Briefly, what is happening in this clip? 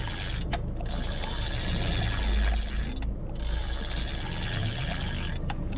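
Steady low rumble of a fishing boat at sea.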